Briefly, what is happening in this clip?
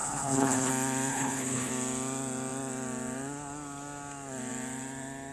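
Snowblower's small engine running steadily.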